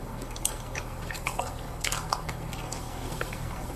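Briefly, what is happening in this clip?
Close-miked eating of soft ice cream cake.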